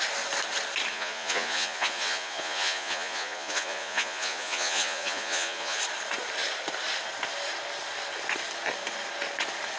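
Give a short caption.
Footsteps of a person walking on a paved path, with many irregular light clicks over a steady outdoor hiss.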